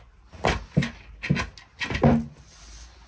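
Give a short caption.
Scuffs and knocks from a cat clawing, rubbing and clambering over fabric-covered cushions on a wooden cat step in a silver-vine (matatabi) frenzy.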